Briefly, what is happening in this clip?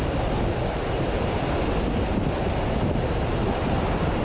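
Steady wind and road noise from a car driving at highway speed, with wind buffeting the microphone.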